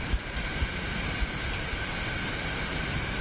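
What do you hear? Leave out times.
Wind buffeting the microphone with small surf waves washing onto a sandy, muddy shore. A faint steady high-pitched hum runs underneath.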